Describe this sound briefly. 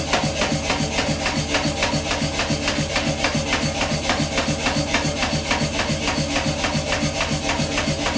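Power hammer striking rapidly and evenly on the red-hot end of a steel pipe, forging it down.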